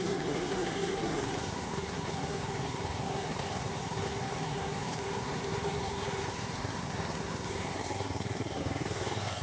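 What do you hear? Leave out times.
Engine of a 1975 Gilson Hydro 16 garden tractor running steadily as the tractor pulls a fence post straight by a strap.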